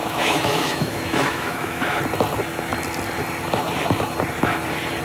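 Vacuum cleaner running, its hose drawing air with a steady rushing hiss and a faint steady hum. Irregular small clicks and ticks are scattered through it.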